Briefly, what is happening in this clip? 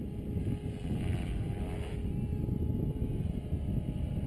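SAB Goblin 500 electric RC helicopter in flight.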